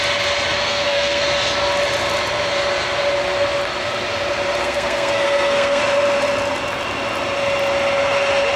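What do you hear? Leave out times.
Airbus A320neo taxiing on its Pratt & Whitney PW1100G geared turbofans.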